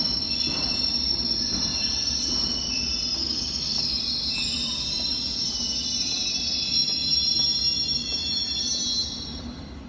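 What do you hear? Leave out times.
London Underground S7 Stock trains.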